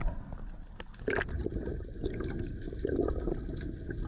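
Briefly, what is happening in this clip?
Underwater sound heard through a camera housing: water churning around the camera with a low rumble and many irregular knocks and thuds.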